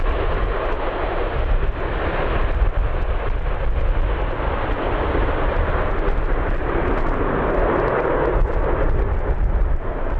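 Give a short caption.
Boeing 757 freighter's jet engines on landing: a loud whine that glides downward in pitch as it passes on approach.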